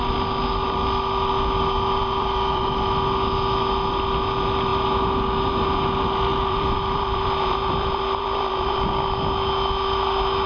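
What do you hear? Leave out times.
Radio-controlled scale Bell 222 helicopter on Align T-Rex 600 mechanics spooling up on the ground.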